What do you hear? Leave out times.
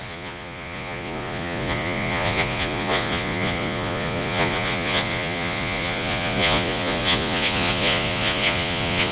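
HO-scale model diesel locomotive rolling past on its track: a steady running noise of motor and wheels that swells and fades, with scattered sharp clicks as the wheels cross the rail joints.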